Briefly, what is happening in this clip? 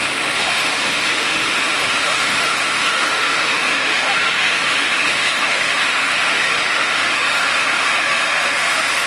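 Komondor SFK-105 two-drum mower running steadily while cutting grass, its PTO-driven drums and gearbox spinning behind a Mitsubishi MT16D compact tractor whose engine runs under load.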